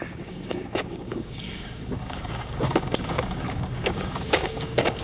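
Road and engine noise inside a moving car's cabin: a steady low rumble, with scattered sharp clicks and knocks at uneven intervals.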